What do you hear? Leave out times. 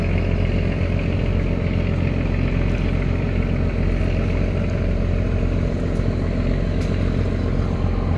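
Boat engine running steadily at an even pace, with a low drone and a steady hiss above it.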